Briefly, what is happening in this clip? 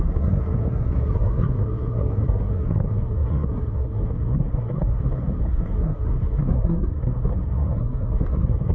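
Steady wind rumble and engine noise picked up by a camera on a moving motorcycle, heaviest in the low end.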